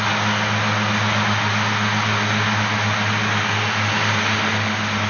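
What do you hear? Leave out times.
Claas Cougar 1400 self-propelled mower running steadily while cutting grass: a strong, even low hum with a dense rushing noise above it.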